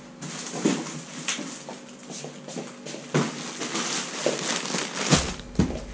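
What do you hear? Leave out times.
A large cardboard box being carried, set down and handled on a wooden floor: scrapes, knocks and rustling of cardboard and a plastic-wrapped parcel.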